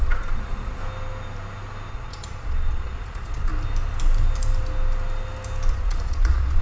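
Typing on a computer keyboard: short runs of key clicks with pauses between them, as an email address and then a password are typed in.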